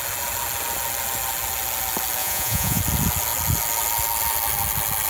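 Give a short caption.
Shimano Dura-Ace C24 rear hub freewheeling as the wheel spins, its freehub pawls giving a continuous ratchet buzz.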